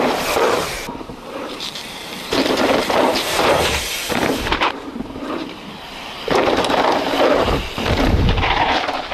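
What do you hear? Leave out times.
Mountain bikes riding a loose dirt trail: tyres rolling and skidding over dirt and gravel, with rattling and crackling impacts from the bikes and trailside brush, changing abruptly several times.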